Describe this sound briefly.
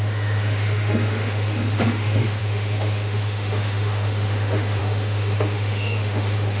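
Slices of raw mango simmering in mustard oil and sugar syrup in an open pan, with a soft, steady sizzle. A spatula scrapes the pan a few times as it turns the pieces. A steady low hum runs underneath.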